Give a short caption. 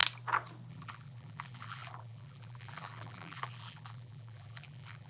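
A hardcover picture book being opened and its pages turned: a few soft knocks.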